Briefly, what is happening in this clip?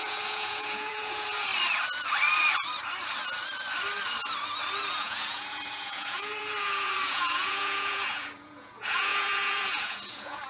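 Huina 580 RC excavator's electric motors whining as it tracks and swings, the pitch rising, holding and falling with each move, with brief pauses between moves.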